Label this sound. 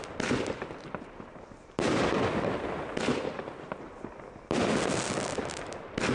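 firework battery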